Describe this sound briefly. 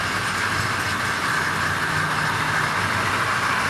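00 gauge model trains running on the track.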